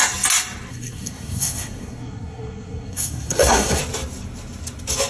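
Metal tool clinking and knocking against the metal parts of an opened clothes dryer: three quick clicks near the start, a louder clatter about three and a half seconds in, and a lighter click near the end.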